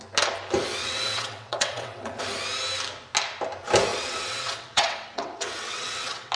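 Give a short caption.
Cordless drill-driver backing wood screws out of batten strips, one screw after another.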